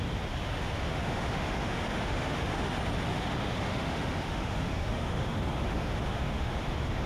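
Steady sea surf washing against a rock jetty, with low wind noise on the microphone.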